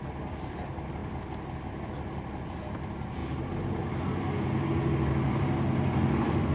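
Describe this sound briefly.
The Cummins ISL9 inline-six diesel of a NABI 40-foot transit bus, heard from inside the cabin, running steadily.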